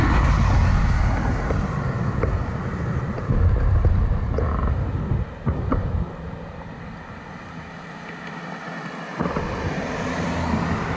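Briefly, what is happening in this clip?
Cars passing one after another on a country road, about four of them, their tyre and engine noise swelling and fading.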